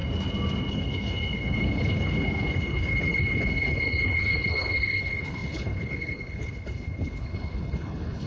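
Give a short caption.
Container freight wagons rolling past at close range, with a steady rumble of wheels on rail.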